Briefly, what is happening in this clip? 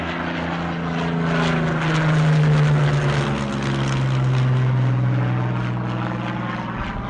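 Two WWII propeller fighters flying low overhead one after the other: a Hawker Hurricane's Rolls-Royce Merlin V12 drone builds to a loud pass and falls in pitch as it goes by. After an abrupt cut a Supermarine Spitfire's piston engine passes with the same falling drone and fades as it climbs away.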